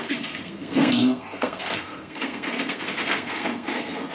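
A flexible cable rod scraping and rubbing against plasterboard and timber as it is pushed through a downlight hole into the ceiling void, with a louder scrape about a second in.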